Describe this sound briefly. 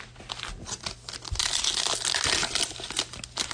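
Foil wrapper of a 2019-20 NBA Hoops Premium Stock trading-card pack being torn open and crinkled.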